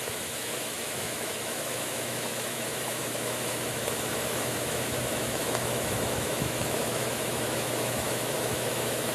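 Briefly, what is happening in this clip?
Brine in a plastic bucket boiling hard around two electrodes fed straight from 120-volt AC mains, an electrode boiler drawing about 20 amps: a steady bubbling, fizzing noise.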